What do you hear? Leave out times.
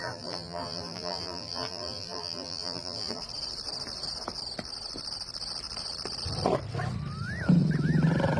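Steady high-pitched chorus of crickets with a few short rising bird chirps.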